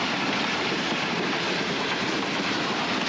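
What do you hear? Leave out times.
Pakistan Railways express passenger train running through the station without stopping, led by a ZCU-20 diesel-electric locomotive: a steady rumble of the engine and of coach wheels on the rails.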